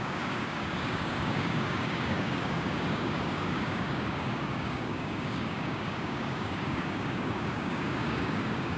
Saint-Vincent-sur-Jard, France - Ocean in the distance
Ocean, Vendée, 20 metres, low tide, continuous waves, evening
by F Fayard - PostProdChahut
Sound Device MixPre - Fostex FR2, MS Neuman KM 140-KM120
Pays de la Loire, France métropolitaine, France, 10 August 2013